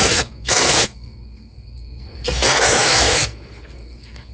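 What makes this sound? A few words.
aerosol spray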